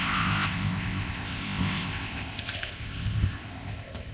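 Nissan Patrol off-roader's engine revved in three surges, rising and falling each time, as the truck strains with a front wheel up on top of a crushed car, then easing back to a lower run near the end.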